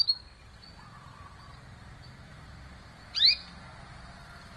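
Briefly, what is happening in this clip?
Domestic canary giving short, sharp, rising 'cuit cuit' call notes.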